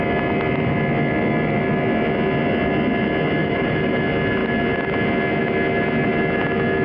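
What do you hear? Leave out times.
Airbus A320's IAE V2500 turbofan engines at takeoff thrust, heard inside the cabin just ahead of the right engine, during the takeoff roll. A steady, loud rush of noise with several steady whining tones layered over it.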